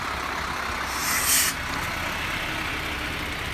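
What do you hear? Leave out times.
A Peterbilt side-loading garbage truck's diesel engine runs steadily with a constant whine while its hydraulic automated arm lifts and dumps a trash cart.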